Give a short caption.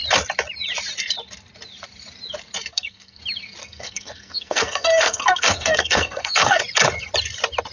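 Grey francolin (teetar) chicks making short clucking notes and clicks in quick bursts.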